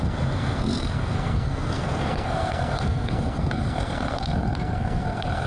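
Motorcycles riding in a group, engines running steadily at road speed with a heavy rumble of wind on the microphone. A steady tone joins about two seconds in, and there are a few sharp clicks.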